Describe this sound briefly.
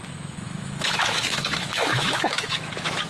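A fish hooked on a tegek line thrashing at the surface of shallow swamp water.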